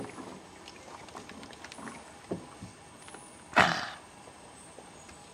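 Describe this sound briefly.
A few sharp knocks and bumps over a steady faint hiss.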